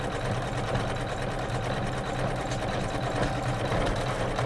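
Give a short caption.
Computerized embroidery machine running steadily as it sews a decorative stitch around the centre of an appliqué flower.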